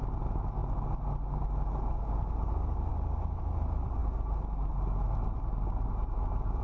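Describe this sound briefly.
Cessna 172D's six-cylinder Continental O-300 engine and propeller running at low power while taxiing, heard inside the cabin. The engine's low note shifts a few times.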